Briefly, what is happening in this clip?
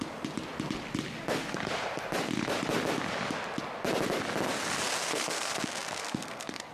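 Fireworks display: volleys of aerial bursts, many sharp bangs in quick succession over a constant crackle.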